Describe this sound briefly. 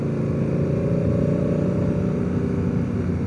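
Honda Africa Twin's parallel-twin engine running at a steady riding speed on a dirt road, with a faint steady whistle in the rider's helmet.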